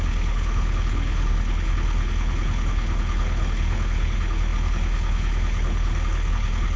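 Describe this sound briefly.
Engines of a concrete mixer truck and a Schwing trailer concrete pump running steadily side by side, with a low hum and no pumping strokes heard.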